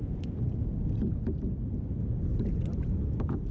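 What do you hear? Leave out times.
Wind buffeting the microphone on a kayak at sea, with light splashes and knocks of water against the hull.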